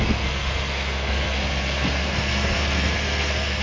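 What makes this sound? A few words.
tractor engine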